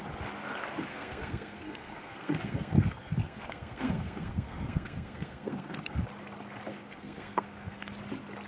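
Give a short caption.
Outdoor ambience on the water: wind on the microphone and water noise, with faint, indistinct voices.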